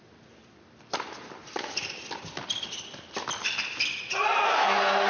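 Doubles tennis rally on an indoor hard court: sharp racket strikes on the ball in quick succession. About four seconds in the point ends and the crowd bursts into loud cheering and shouting.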